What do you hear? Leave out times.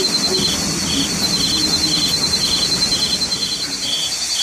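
Insects chirping.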